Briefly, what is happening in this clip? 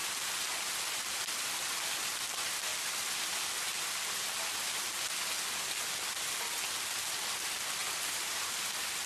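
Steady rain falling, an even hiss with now and then a single drop tick standing out.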